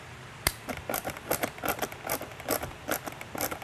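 A hand nut driver tightening the board-mounting nut inside a small polycarbonate siren housing. A sharp click comes about half a second in, then an uneven run of short scraping strokes, several a second, as the driver is turned.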